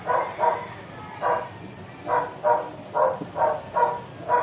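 A dog barking repeatedly, about nine short barks coming two or three a second in quick runs.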